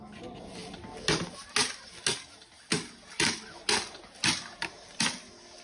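Empty plastic water bottle crackling as a toddler squeezes and handles it: about ten sharp, separate pops, roughly two a second, starting a little over a second in.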